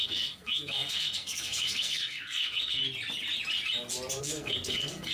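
A flock of budgerigars chattering and chirping together without a break: many fast, high chirps overlapping.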